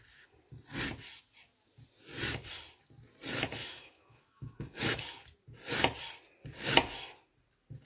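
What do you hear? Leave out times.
Kitchen knife slicing a red onion on a wooden cutting board.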